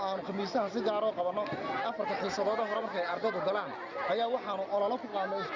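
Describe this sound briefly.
Speech: a man talking without pause, with the chatter of a crowd of students behind him.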